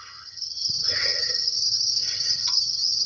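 A steady, high-pitched insect chorus that swells louder about half a second in.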